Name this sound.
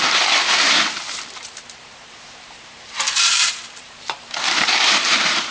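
clay pebbles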